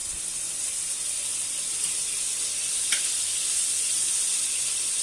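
Butter sizzling as it melts on a hot tava (flat griddle), a steady high hiss with a couple of faint ticks.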